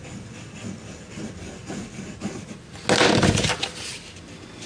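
Stainless steel Parker Jotter ballpoint pen scratching lightly across a small sheet of paper as it writes. About three seconds in, the paper sheet is picked up and handled with a loud, brief rustle.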